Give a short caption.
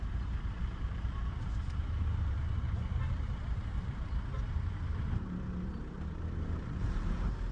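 Diesel engine of a Caterpillar backhoe loader running steadily at a street excavation.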